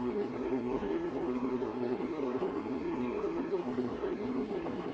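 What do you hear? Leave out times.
Tractor engine running steadily under way, a loud even drone.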